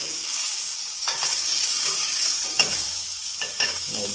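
A minced-meat burger patty sizzling as it fries in oil in a stainless steel pan. A metal spatula scrapes and knocks against the pan a few times.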